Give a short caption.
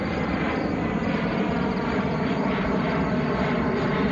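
Twin-engine jet airliner heard from the ground as it flies overhead and away: a steady low rumble of jet engine noise with a faint whine above it.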